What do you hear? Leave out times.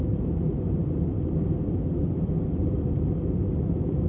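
Airbus A319-100 airliner in flight.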